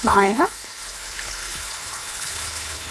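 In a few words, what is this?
frying meat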